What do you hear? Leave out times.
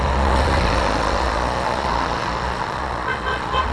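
Road traffic passing steadily.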